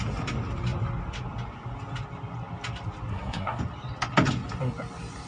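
Car engine running at low speed, heard from inside the cabin, with scattered light clicks and rattles and a brief louder knock about four and a half seconds in.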